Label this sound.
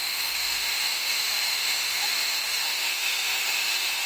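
angle grinder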